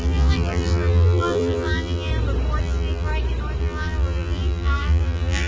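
A steady low hum with faint, distant speech over it.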